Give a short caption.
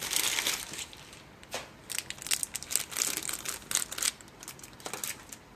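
A plastic courier satchel being torn open and crumpled by hand: irregular crinkling and ripping of the plastic.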